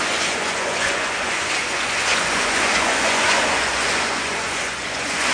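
Small sea waves washing onto a sandy shore, a steady wash of surf that swells and eases gently.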